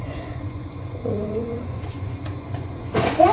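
A person's short hummed sound a bit before halfway, over quiet room sound, then a couple of faint clicks and a voice starting near the end.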